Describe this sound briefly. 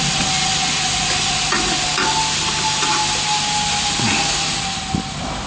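Steady background hiss with a faint high whine and low hum, and a few light clicks as a jumper wire is worked off the controller switch's terminals.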